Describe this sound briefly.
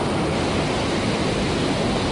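Fast mountain river rushing over rocks beneath a footbridge, a loud, steady roar of water.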